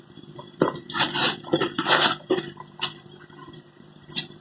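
Kitchenware knocking and scraping against a metal cooking pot while raw rice is emptied into it from a plastic bowl: several short scrapes and light knocks, quieter toward the end.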